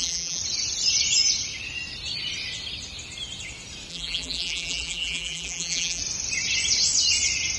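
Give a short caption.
Birds chirping and singing in a forest, with a high trill that comes back several times.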